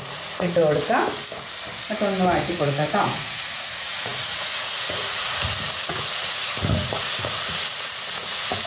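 Chopped onions, curry leaves and ginger-garlic paste sizzling in hot oil in a pan, stirred with a wooden spatula that scrapes and knocks against the pan. The sizzle is a steady hiss, and the spatula strokes come in short scrapes.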